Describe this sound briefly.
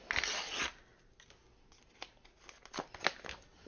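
Packaging pouch being torn open by hand: small crinkles and clicks.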